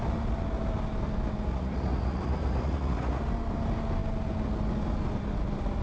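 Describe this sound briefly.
Heavy wind noise on the microphone of a Honda sport motorcycle ridden at steady cruising speed, with the engine's even note underneath.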